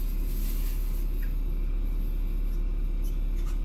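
LiAZ-5292.65 city bus under way, heard from the passenger cabin: a steady low rumble of engine and road noise.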